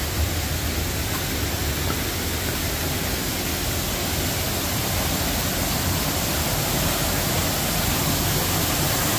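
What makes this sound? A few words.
waterfall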